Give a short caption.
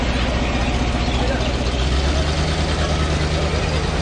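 Old GAZ-53 truck engine running.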